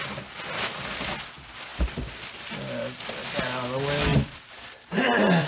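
Plastic bubble wrap rustling and crinkling as it is pulled out of a cardboard shipping box, with a couple of dull thumps and short bits of voice.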